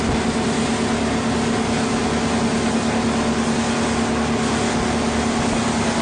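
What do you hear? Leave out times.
Passenger ferry's engines running with a loud, steady droning hum, heard inside the cabin.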